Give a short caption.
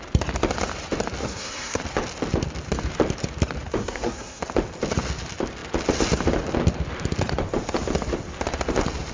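Fireworks going off.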